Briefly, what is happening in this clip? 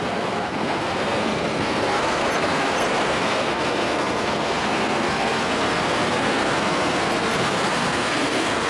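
Wind rushing over the microphone of a camera on a motorcycle riding at road speed, a loud steady rush. Under it the motorcycle's engine hums faintly.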